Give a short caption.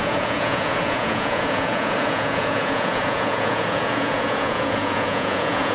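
Claas Lexion 540 combine harvester running under load while harvesting, its engine and threshing machinery making a steady, loud drone.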